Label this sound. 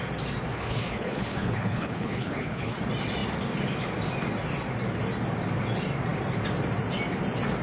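finch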